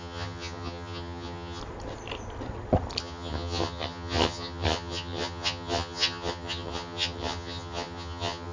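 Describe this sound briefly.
A woman chewing and biting food eaten by hand (pakhala, fermented rice in water, with raw onion, green chilli and fried okra).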